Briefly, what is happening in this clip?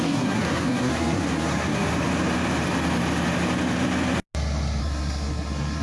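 Wheeled hydraulic excavator's diesel engine running steadily.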